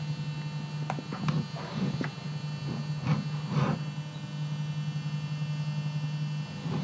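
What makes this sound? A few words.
camcorder handling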